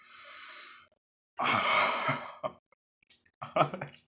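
A man's hissing breath through the teeth for about a second, then a louder breathy sigh, the reaction of a mouth burning from extremely hot chicken wings; a few short mouth clicks follow near the end.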